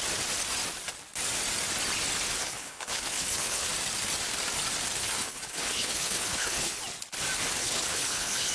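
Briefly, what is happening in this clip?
Angle grinder with a wire wheel attachment brushing the welded steel clean for paint.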